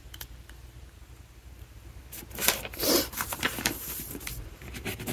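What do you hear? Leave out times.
Small handling noises from a freshly filled fountain pen.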